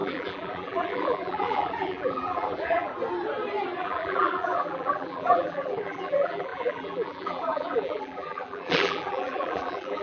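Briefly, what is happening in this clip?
A hubbub of several people talking over one another.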